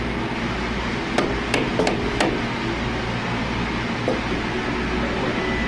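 Steel clamping hardware knocking against a milling machine table as a workpiece is clamped down: about five sharp metallic knocks in quick succession about one and a half seconds in, then one fainter knock, over a steady low hum.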